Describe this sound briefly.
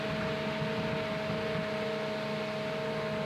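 New Holland FR9060 self-propelled forage harvester with a Kemper 460 maize header chopping standing corn: a steady machine drone with several whining tones.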